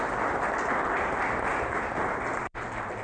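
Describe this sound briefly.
Audience applauding.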